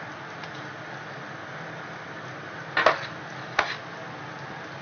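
Two sharp knocks of kitchenware, under a second apart, over a steady low hum.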